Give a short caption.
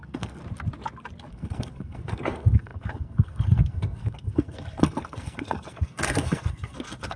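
Fishing net being gathered and piled by hand in a small boat: irregular taps, knocks and rustles.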